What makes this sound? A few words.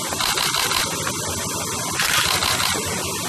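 peacock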